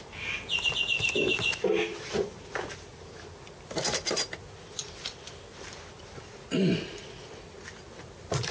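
Light metal clicks and taps of an Allen key and a steel square being handled against the aluminium parts of a home-built milling machine tail stand while its bolts are adjusted. A louder knock comes about six and a half seconds in.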